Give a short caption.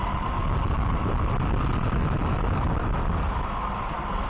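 Radio-controlled car heard from its own onboard camera: a loud rumble of tyres on asphalt and wind on the microphone, with the motor and drivetrain whine rising and falling as it speeds up and slows through the corners.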